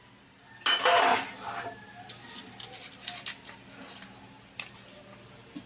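Cookware clattering briefly and loudly about half a second in, followed by scattered light clicks and taps. A faint steady hum runs underneath.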